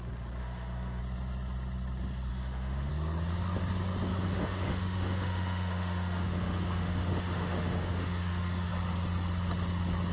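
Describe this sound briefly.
Light floatplane's engine and propeller running with the throttle being worked.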